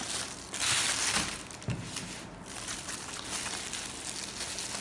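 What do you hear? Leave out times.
Clear plastic bag and bubble wrap crinkling and rustling as a camera body is unwrapped from them.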